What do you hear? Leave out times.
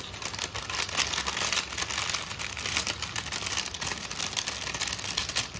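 Plastic snack packet crinkling while crunchy coated snack pieces are poured and shaken from it into a metal pan of puffed rice, a dense run of small clicks and rustles.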